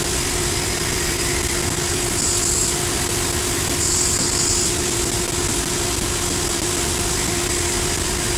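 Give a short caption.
Spray booth ventilation fans running: a steady rush of air with a constant hum.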